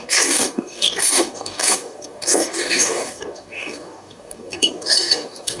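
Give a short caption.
Instant noodles being slurped from a fork and eaten.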